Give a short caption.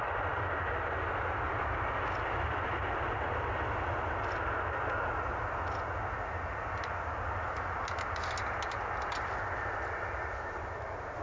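Boeing 777-200ER's two Rolls-Royce Trent jet engines at takeoff thrust during the takeoff roll.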